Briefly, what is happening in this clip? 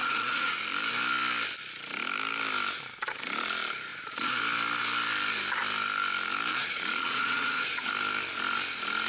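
Dirt bike engine revving up and down again and again, hard under load in deep snow, dipping briefly a few times, with a steady high whine running over it.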